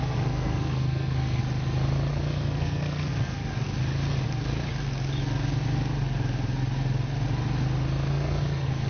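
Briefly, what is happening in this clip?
All-terrain vehicle engine running steadily while riding, its pitch rising and falling slightly with the throttle.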